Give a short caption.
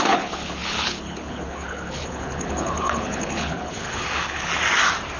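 Steady loud rushing of a pot of water boiling hard over the fire.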